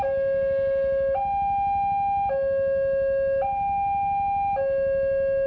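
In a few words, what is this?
crossing alarm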